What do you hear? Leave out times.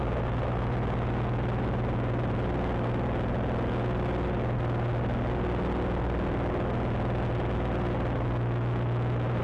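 A Cessna's single piston engine and propeller running steadily at takeoff and climb power, heard as a loud, constant drone inside the cockpit.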